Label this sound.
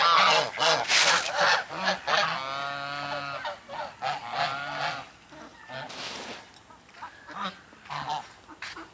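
poultry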